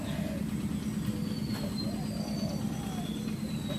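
A motor drones steadily and low with a constant hum. Over it, birds call several times with arching, cooing calls and faint high whistles.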